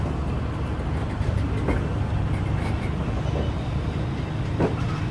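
Indian Pacific stainless-steel passenger carriages rolling past: a steady rumble of wheels on rail, with a few sharp clicks, the loudest about four and a half seconds in.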